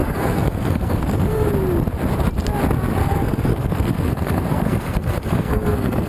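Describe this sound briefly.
Chuckwagon racing at speed, heard from on the wagon: a steady, dense rumble of the galloping horse team and the wagon's wheels on the dirt track, mixed with heavy wind buffeting on the microphone. A few faint, short gliding cries rise and fall now and then.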